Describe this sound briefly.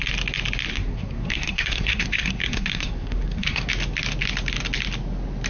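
TKD Cycle 8 tenkeyless mechanical keyboard being typed on.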